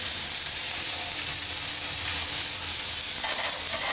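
Pork filet mignon medallions searing in hot oil in a frying pan: a steady sizzle.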